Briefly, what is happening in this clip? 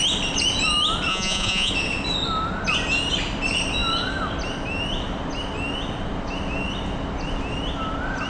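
Several songbirds chirping busily.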